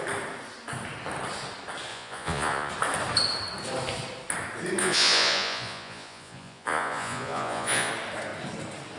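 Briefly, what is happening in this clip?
Table tennis balls clicking off bats and table in short irregular hits, with people talking between them.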